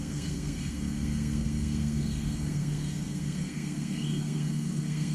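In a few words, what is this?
mechanical hum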